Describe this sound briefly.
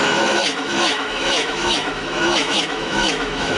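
V8 stock cars racing on a short oval: a steady engine sound from cars around the track.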